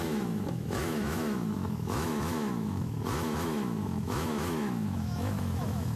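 Single-cylinder Honda CG 150-based motorcycle engine with a 70 mm big-bore kit and a snowmobile carburetor, running on pure methanol. It is revved in repeated throttle blips about once a second, the pitch rising and falling back each time.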